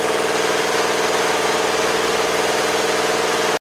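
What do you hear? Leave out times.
Steady mechanical drone of running machinery.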